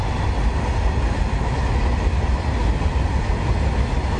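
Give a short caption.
Long freight train of BOXN open wagons rolling past, a steady rumble of wheels on the rails.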